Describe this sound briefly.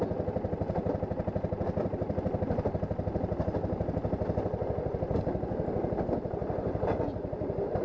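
Railroad speeder (track motorcar) under way: its small engine running steadily with the clatter of steel wheels on the rails, and a few sharp clicks.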